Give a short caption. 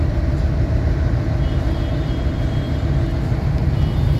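Outdoor background of steady low traffic rumble.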